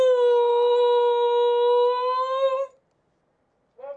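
A Shiba Inu howling: one long, steady, level-pitched howl that breaks off suddenly about three seconds in.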